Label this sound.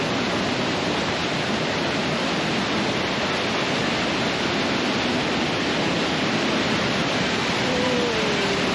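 stream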